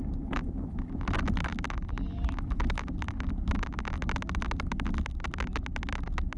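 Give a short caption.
Steady low wind rumble on the microphone of a camera riding along on a moving bike, mixed with road noise.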